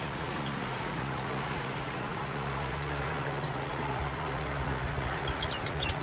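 Steady low engine hum with a broad rushing noise under it, most likely the motor of the boat the swim is watched from. Near the end come two short, high chirps that fall in pitch, from a bird.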